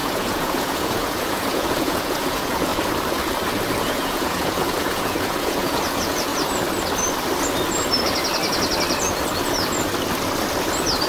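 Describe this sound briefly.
Steady running water.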